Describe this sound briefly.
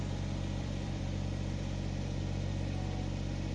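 Kubota BX25 tractor's three-cylinder diesel engine running steadily, with an even low hum that does not change in speed.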